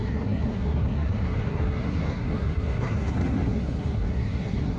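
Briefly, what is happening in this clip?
London Underground S7 Stock District Line train departing.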